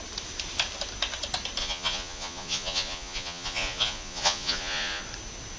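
Typing on a computer keyboard: a run of irregularly spaced keystroke clicks, over a steady low hum.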